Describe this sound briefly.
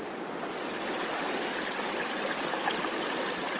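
Small woodland creek running shallow over rocks.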